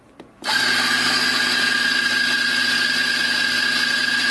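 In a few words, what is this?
coffee grinder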